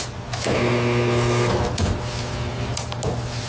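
Desktop banknote-scanning machine running: a steady motor hum with a brief whirring whine about a second in, and several sharp mechanical clicks spread through.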